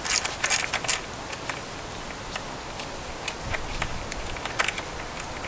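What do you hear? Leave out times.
Small oil supply lines and their fittings on a 2009 Evinrude E-TEC 200 HO powerhead clicking and rattling as they are wiggled by hand, engine off.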